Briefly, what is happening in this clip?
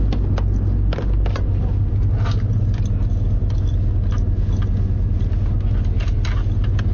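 Fishing boat's inboard engine running steadily, a loud deep hum, with scattered light clicks and knocks from fishing gear being handled on the deck.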